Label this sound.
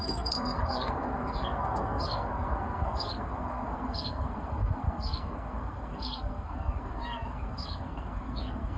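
bird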